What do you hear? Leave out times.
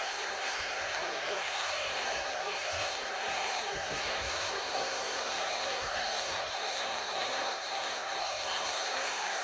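Wahl professional electric pet clippers buzzing steadily while shaving a long-haired Persian cat's coat. The pitch dips slightly again and again as the blade works through the fur.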